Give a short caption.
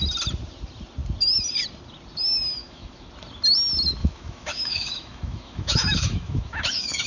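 A flock of gulls being fed, calling.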